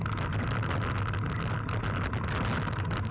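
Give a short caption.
Loud, steady rumble and rattle picked up by a bike-mounted camera on a mountain bike riding over gravel and dirt trail: wind on the microphone and the frame's vibration, with frequent small knocks from the rough ground.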